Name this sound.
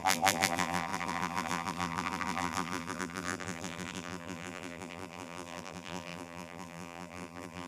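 boat engine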